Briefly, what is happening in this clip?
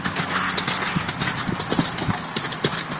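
Hoofbeats of a horse cantering over jumps on soft arena footing: a quick, uneven run of hoof strikes.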